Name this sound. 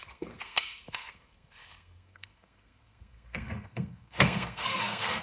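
cordless drill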